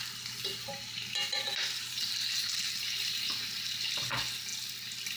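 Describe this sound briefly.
Pork cubes sizzling in a cast-iron skillet with a steady frying hiss.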